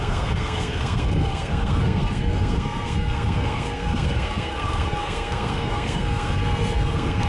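A mountain bike riding along a paved road, with a steady mechanical whine that rises slightly at first and then holds. Wind rumbles over the microphone underneath it.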